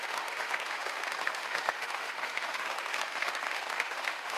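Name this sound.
applause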